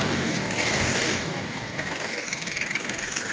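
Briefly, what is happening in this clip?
Compact tractor engine running steadily while its rear rotary tiller and roller churn the soil.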